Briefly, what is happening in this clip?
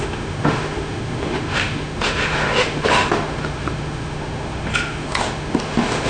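A person chewing a mouthful of french fries close to the microphone.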